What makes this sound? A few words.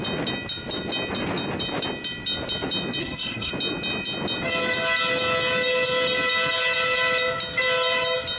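level crossing bell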